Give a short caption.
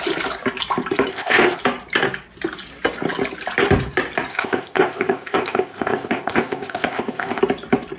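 Wooden spoon stirring pickling lime into water in a plastic pitcher.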